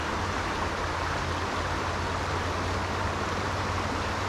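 Steady rush of a shallow, rocky mountain creek flowing over stones, an even hiss of water at a constant level.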